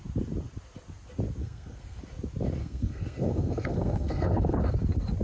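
Wind rumbling on the microphone, with irregular handling noise as the lower bowl of a billet aluminium oil catch can is unscrewed by hand. It grows busier and louder in the second half.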